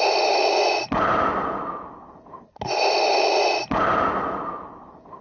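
Darth Vader's respirator breathing: two slow breaths, each an inhale of about a second followed by a longer exhale that fades out, with a third breath starting at the end.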